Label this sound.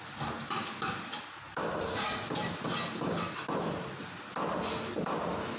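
cleaver chopping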